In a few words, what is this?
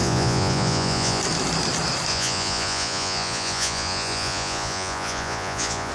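spray can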